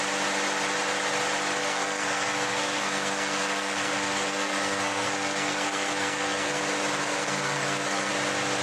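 Steady hiss with a low electrical hum underneath, and no other sound.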